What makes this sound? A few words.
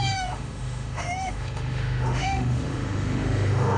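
cat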